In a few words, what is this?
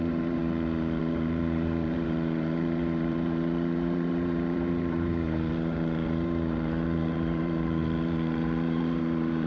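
tractor engine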